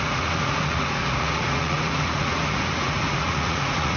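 Outrigger pumpboat engine running steadily under way, with water rushing along the hull and wake.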